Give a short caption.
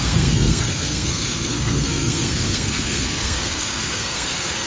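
Heavy rain pouring steadily onto a concrete terrace.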